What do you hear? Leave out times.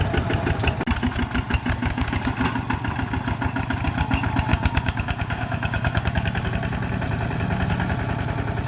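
Single-cylinder diesel engine of a Kubota ZT120 two-wheel walking tractor running under load while hauling a trailer of rice sacks, with steady rapid firing beats.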